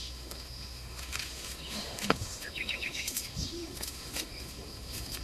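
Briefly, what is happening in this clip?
Rural yard sounds: small birds chirping and chickens clucking, with scattered knocks and rustling.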